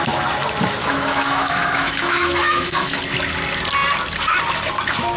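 Water sloshing and splashing in a metal bowl as peeled fruit is rubbed and turned by hand, with small clicks of fruit against the bowl and a sharp knock near the end.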